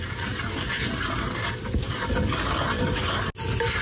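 A wooden spoon stirring and scraping a flour-and-ghee roux in a cast-iron skillet, the roux sizzling as the flour cooks. The sound cuts out for an instant near the end.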